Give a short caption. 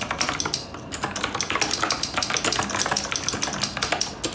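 Typing on a Knewkey Rymek typewriter-style mechanical keyboard with round keycaps.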